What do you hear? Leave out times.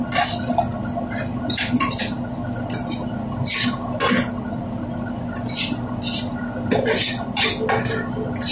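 A spoon and spatula scraping and clinking against a nonstick frying pan in short, irregular strokes as fried tofu and pork pieces are stirred and turned.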